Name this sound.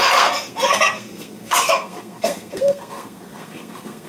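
baby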